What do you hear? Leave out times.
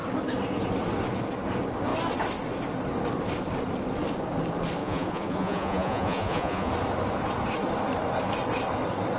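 Tram running along street track, heard from inside the car: a steady rumble of wheels on rails with a droning hum, broken by frequent clicks of rail joints.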